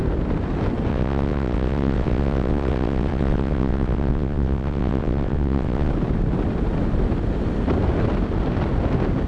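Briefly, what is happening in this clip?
Airflow rushing over a body-mounted action camera's microphone in flight under a speed-flying wing: a loud, steady, deep wind rush.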